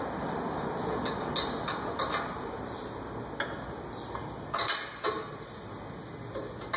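A few scattered light metallic clicks and clinks of parts and hand tools being handled at a pickup's front brake hub, at uneven intervals, the loudest about four and a half seconds in.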